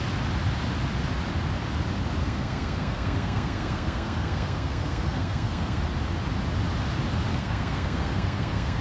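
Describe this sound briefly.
Water pouring over a weir: a steady, unchanging rush of falling water.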